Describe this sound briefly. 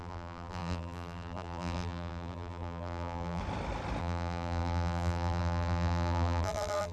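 Tri-axle dump truck's diesel engine pulling past close by.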